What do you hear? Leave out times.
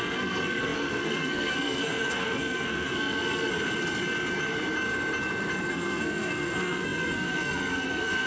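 Level crossing warning bell ringing continuously over the rumble of Melbourne Metro electric suburban trains passing over the crossing.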